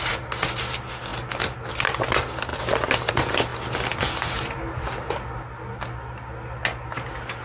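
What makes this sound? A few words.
paper rustling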